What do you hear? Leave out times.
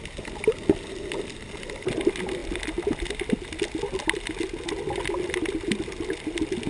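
Underwater sound from a camera held just below the sea surface: a wavering rush of moving water with many scattered sharp clicks, easing off briefly a few times.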